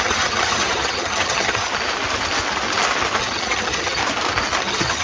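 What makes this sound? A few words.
frying pan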